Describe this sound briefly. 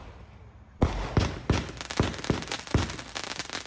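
Home aerial fireworks going off: a string of sharp bangs as the shells burst in the air.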